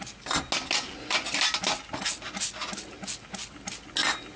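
Toothbrush scrubbing degreaser on a sudsy steel toy-truck part: faint, short, scratchy bristle strokes in irregular bursts, busiest in the first two seconds, with a couple more near the end.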